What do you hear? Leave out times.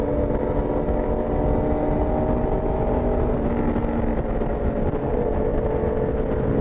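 Motorcycle engine running at cruising speed under heavy wind rush.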